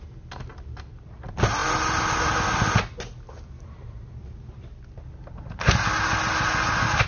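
Cordless screwdriver running twice, about a second and a half each time, backing out cover screws, with light clicks of handling between the runs.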